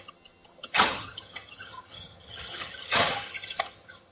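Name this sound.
chopping tool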